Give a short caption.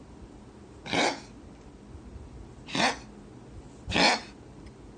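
A domestic cat coughing.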